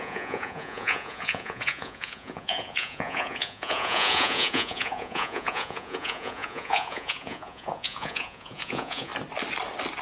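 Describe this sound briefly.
Close-up eating sounds of a man eating lamb pilaf with chopsticks: chewing and smacking with many short clicks.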